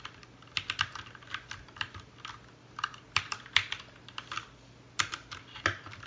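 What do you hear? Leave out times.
Fast typing on a Royal Kludge RK61 mechanical keyboard.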